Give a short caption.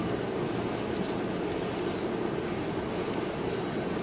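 Cleaning-rod brush scrubbing back and forth through the chambers of a nine-shot .22 revolver cylinder, in irregular runs of short, light scratching strokes that come and go. Under it runs a steady background rush of noise.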